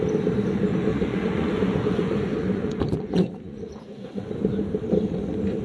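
Motorbike engine running under way, with wind rushing over the handlebar-mounted microphone. About three seconds in there is a sharp click and the engine drops back for a second or so, then picks up again.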